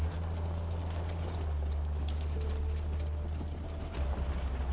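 Off-road 4x4 crawler's engine running with a low, steady rumble as it drives along a rough dirt track, heard from inside the open cab. A rapid throbbing comes in near the start and again about four seconds in.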